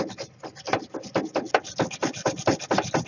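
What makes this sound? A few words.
hand tool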